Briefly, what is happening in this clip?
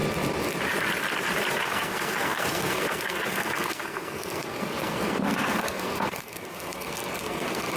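Steady rushing noise of a charcoal forge being lit and fed with air.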